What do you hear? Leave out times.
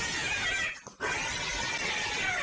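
A cat being mounted by another cat yowls loudly in three long, harsh cries.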